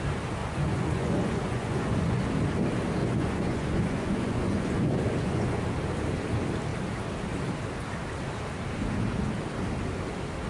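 Heavy rain falling steadily on a street, with a low rolling rumble of thunder that swells from about half a second in and fades around the middle.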